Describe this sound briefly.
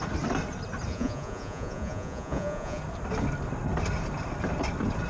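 Blackpool Boat tram car 606 running along the track: a steady rumble of steel wheels on the rails, broken by frequent irregular clicks and knocks.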